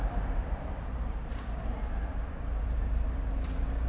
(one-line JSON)
{"title": "cologne, marzellenstr-eigelstein, unterführung - train underpass", "date": "2019-09-09 22:20:00", "description": "Köln, Eigelstein, various traffic: pedestrians, cyclists, cars, trains, heavy drumming from trains above\n(Sony PCM D50, Primo EM172)", "latitude": "50.95", "longitude": "6.96", "altitude": "54", "timezone": "Europe/Berlin"}